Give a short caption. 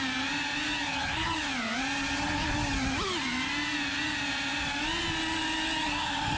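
A 3.5-inch cinewhoop FPV drone's motors and propellers whining at a steady pitch.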